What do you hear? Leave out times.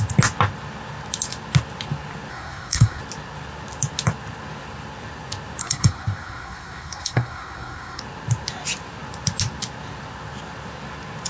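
Small plastic building bricks being handled and snapped together by hand.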